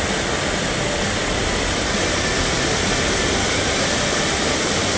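Steady rushing of a mountain stream's current, an even noise that does not change.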